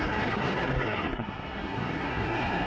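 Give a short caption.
Thrill boat running fast over open water, its engines droning steadily under rushing wind and spray.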